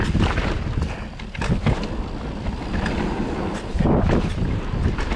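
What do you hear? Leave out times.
Wind rushing over a chest-mounted action camera's microphone while a Forbidden Dreadnought full-suspension mountain bike rolls fast down a dirt trail.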